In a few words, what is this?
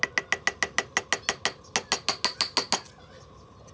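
chisel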